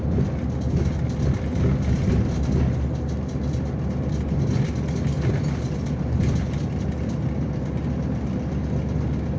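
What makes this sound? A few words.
bus engine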